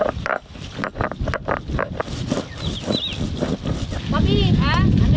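A stone roller knocks on a stone grinding slab (shil-nora) in a quick run of sharp taps as cashews and poppy seeds are crushed. Then frogs croak in quick repeated bursts during the second half.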